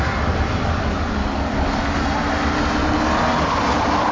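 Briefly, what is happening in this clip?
A field of Ford Crown Victoria stock cars racing on a dirt oval, their V8 engines running hard at speed. The engine notes rise and fall as cars pass close by.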